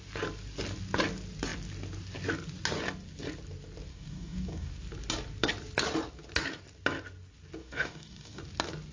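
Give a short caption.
Metal spatula stirring and scraping ham and egg fried rice around a wok.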